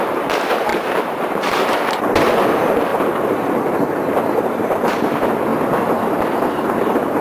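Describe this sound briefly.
Many fireworks going off at once: a dense, unbroken crackle of bangs and pops.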